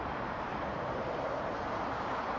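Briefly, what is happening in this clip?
Steady road traffic noise from a dual carriageway: the continuous rush of tyres and engines of passing lorries and cars.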